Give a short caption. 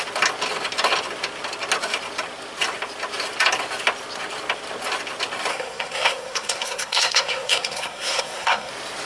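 Irregular light clicks and knocks, with a few louder knocks scattered through.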